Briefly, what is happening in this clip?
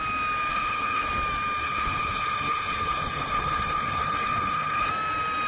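Power drill running steadily under load as its bit bores a hole into a centrifugal pump's wear ring, a steady whine.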